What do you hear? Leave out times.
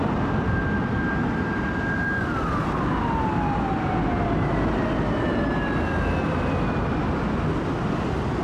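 Steady road traffic passing.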